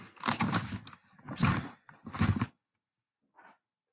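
Handling noise from the recording device as it is picked up and moved: three bursts of thumps and rubbing against the microphone in the first three seconds, then a faint knock near the end.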